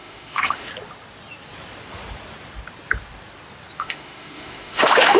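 Small songbirds chirping over the running river. Near the end comes a loud burst of splashing as a hooked spotted bass thrashes at the surface beside the kayak.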